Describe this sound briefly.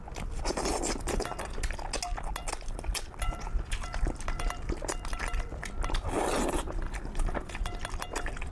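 Close-miked eating sounds of a person chewing, sucking and slurping spicy braised soft-shell turtle: wet, irregular smacks and squelches from the gelatinous skin and meat.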